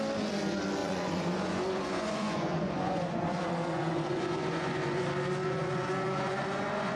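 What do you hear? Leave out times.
A pack of dirt-track stock cars racing around the oval, several engines running at once. Their overlapping notes rise and fall as the cars go through the turns and down the straights.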